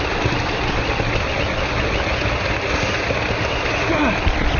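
Water gushing steadily into a fish pond like a small waterfall.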